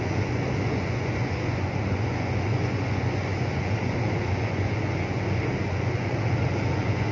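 Ship engines running with a steady low drone under an even wash of noise.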